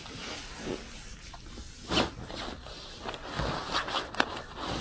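Rustling and rummaging as gear and clothing are moved about in a tent, with a few light knocks.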